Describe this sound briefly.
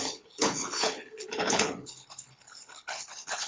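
A wire spider strainer clinks and scrapes against a stainless steel kadai as fried brinjal slices are scooped out of the oil.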